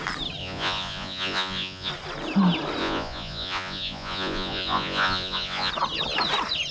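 Young chickens peeping, many short falling peeps overlapping, with a single low chicken call about two and a half seconds in.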